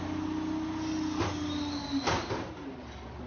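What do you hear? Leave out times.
Front-loading garbage truck running its hydraulics as the arms raise a bin over the cab and tip it: the engine revs up in two stretches while a pump whine rises and falls in pitch.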